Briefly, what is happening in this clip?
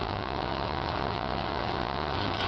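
Hanomag 22C wheel loader's diesel engine running steadily under load while its boom lifts round hay bales.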